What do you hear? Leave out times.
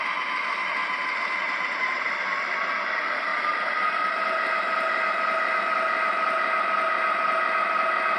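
A model diesel locomotive's onboard sound system plays a diesel engine running under a steady whir of the model's wheels and motors on the track.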